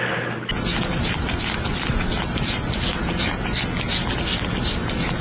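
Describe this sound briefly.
House cat licking a lollipop.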